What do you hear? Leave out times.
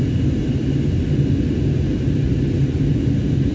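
Steady low jet engine and airflow noise inside the passenger cabin of an Airbus A320-family airliner in flight.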